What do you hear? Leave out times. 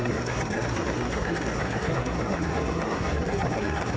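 A steady, loud engine rumble with no breaks, like a running vehicle engine.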